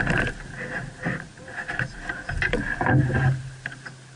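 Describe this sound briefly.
Strokes of a laminated wooden canoe paddle in lake water.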